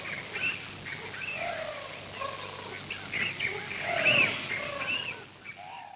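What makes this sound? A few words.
bird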